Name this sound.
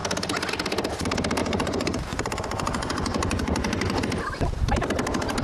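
hammer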